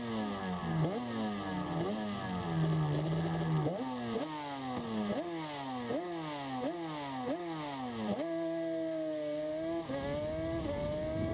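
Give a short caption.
Yamaha Banshee quad's two-stroke twin engine racing flat out, heard on board, its pitch climbing and dropping again and again as the rider works the throttle and gears.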